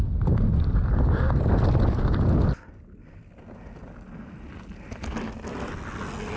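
Mountain bike rolling fast over dirt, tyres and frame rattling with wind on the microphone. About three seconds in the rattle stops abruptly, leaving a much fainter wind hiss.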